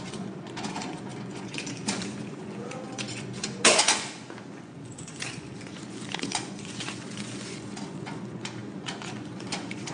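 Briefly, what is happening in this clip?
Metal clicks and clinks of a key working the lock and small hinged door of a brass post office box, with paper mail rustling.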